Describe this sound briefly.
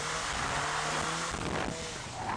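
Car engine revving up and down in quick climbs.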